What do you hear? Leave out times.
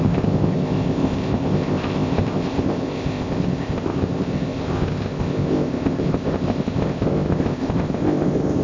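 Train hauled by Class 37 diesel locomotive 37405 running at speed, heard from an open coach window: a steady, loud rumble with rushing air and wind buffeting the microphone.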